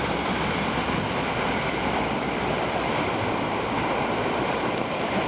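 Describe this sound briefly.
Steady rush of water from a FlowRider Flow Barrel surf machine: a pumped sheet of water racing up the curved ramp and curling over into a standing barrel wave.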